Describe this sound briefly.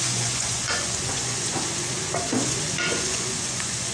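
Sliced onions with garlic and ginger paste sizzling in oil in a kadhai, stirred with a wooden spatula.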